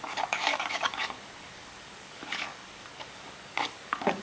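A spoon stirring thick cornmeal hush puppy batter in a bowl: faint, irregular scraping and clicking against the bowl, thickest in the first second or so and again near the end.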